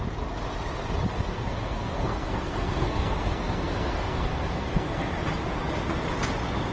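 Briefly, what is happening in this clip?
British Rail Class 50 diesel locomotive's English Electric 16-cylinder engine running loud as it moves slowly along the platform, with a steady high whine and scattered clicks.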